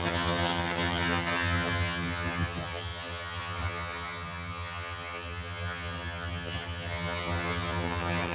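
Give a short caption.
Small sea waves breaking and washing up a sand and shell beach.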